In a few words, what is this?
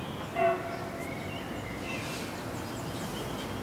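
outdoor ambience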